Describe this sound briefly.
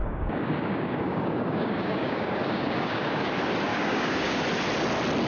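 Jet engine noise from a B-2 Spirit bomber's four turbofans during takeoff.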